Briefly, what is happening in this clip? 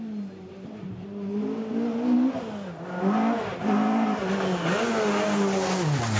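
Stage rally car at full pace, engine revs rising and falling quickly with gear changes and lifts.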